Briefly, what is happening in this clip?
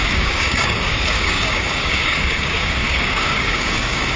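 Water rushing along the hull of a sailboat under way, a steady hiss over a low rumble.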